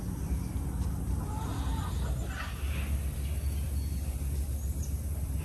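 A chicken clucking briefly about two seconds in, over a steady low rumble.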